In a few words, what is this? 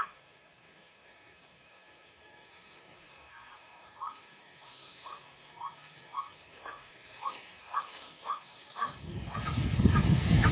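waterhen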